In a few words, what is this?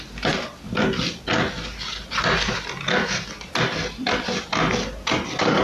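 scissors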